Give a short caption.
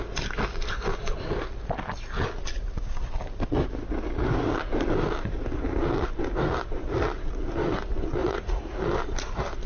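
Biting and chewing a frozen block coated in green powder: dense, continuous crunching and crackling.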